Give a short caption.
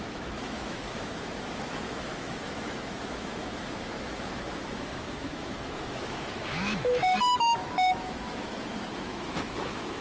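Muddy floodwater rushing in a torrent down a street, a steady loud rush of water.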